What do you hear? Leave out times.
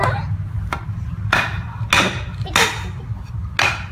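A hacksaw is cutting through a wooden branch with quick, even strokes.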